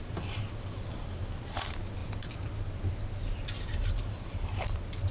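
Protective backing film being peeled off a small acrylic case panel by hand: faint rustling with a few sharp clicks, the loudest about one and a half seconds in.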